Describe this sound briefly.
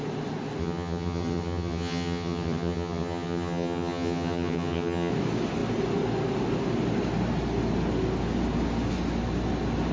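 Pickleball injection molding line running: a steady machinery noise with a constant hum, and a few faint mechanical clicks from the automated handling gear.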